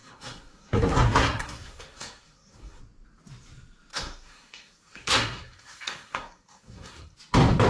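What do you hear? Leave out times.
Irregular knocks, thuds and clatter of interior wall demolition: a long steel bar, loose boards and rubble striking and dropping onto wooden floorboards.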